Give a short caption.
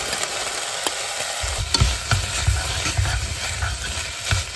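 Diced red onion frying and sizzling in hot oil in a saucepan, stirred with scraping and clicking against the pan.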